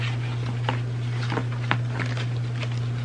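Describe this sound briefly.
Light clicks and taps of flat gnome garden stakes being handled and turned over, scattered irregularly over a steady low hum.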